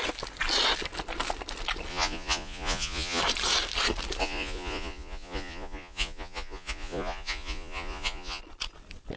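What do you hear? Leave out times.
Close-up eating sounds of a person biting and chewing fried pork belly into a clip-on microphone at the collar: a dense, irregular run of crunches, crackles and mouth smacks.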